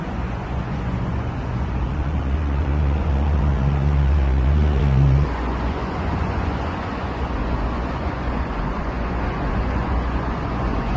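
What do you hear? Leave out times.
Seoul Subway Line 3 electric train running along the track as it pulls away.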